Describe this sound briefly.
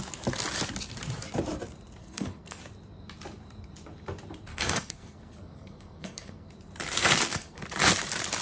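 Black plastic bag crinkling and rustling in irregular bursts as a new laser-printer toner cartridge is lifted from its box and unwrapped.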